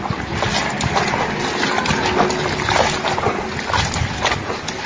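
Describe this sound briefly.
Hands squeezing and swishing a sponge in a metal basin of frothy water, working up foam, with irregular small splashes and squelches.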